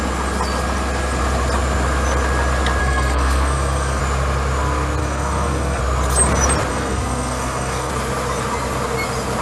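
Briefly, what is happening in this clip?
Small crawler bulldozer's diesel engine running steadily as it pushes a load of gravel.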